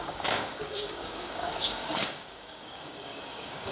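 Four sharp knocks in the first two and a half seconds, the last the loudest, from a police guard of honour's ceremonial drill. A faint crowd hubbub lies between them.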